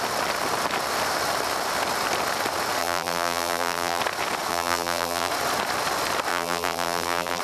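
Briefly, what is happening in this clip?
Steady rush of wind and engine noise in the open cockpit of a PT-13 Stearman biplane in flight.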